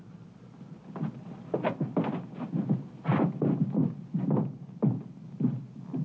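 Footsteps of several people walking away across a hard floor, a dozen or so irregular soft thuds, over a steady low hum.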